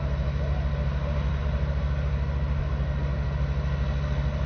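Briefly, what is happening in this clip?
Airport fire trucks' diesel engines running steadily while their turrets spray water, a constant low drone.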